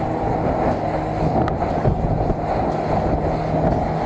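Small fishing boat under way at speed: a steady engine drone with rushing wind and water against the hull.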